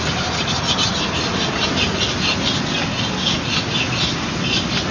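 A metal ladle scraping and scooping against a wok in quick repeated strokes, a few a second, as egg is scrambled over high heat. A steady hiss runs underneath.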